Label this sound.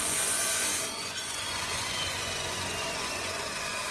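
chop saw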